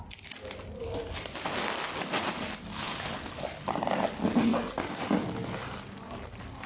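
Thin plastic bag crinkling and rustling as it is handled and bound with packing tape, with uneven crackles as the tape is pulled and pressed onto the plastic.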